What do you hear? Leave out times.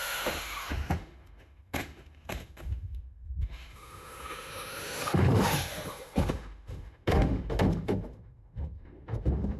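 Traxxas 4x4 VXL RC trucks with brushless motors.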